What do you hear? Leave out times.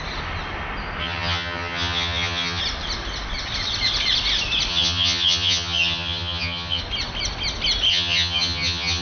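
Small birds chirping in rapid high trills.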